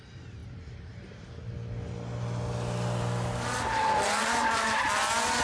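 Drift car's engine running low and steady, then revving as its tyres squeal in a drift from about three and a half seconds in, the squeal wavering up and down in pitch.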